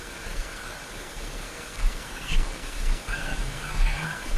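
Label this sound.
footsteps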